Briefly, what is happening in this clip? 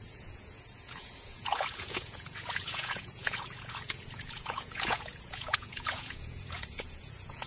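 Irregular soft splashes and sloshes of shallow muddy water as fish are grabbed by hand, over a steady high-pitched hiss.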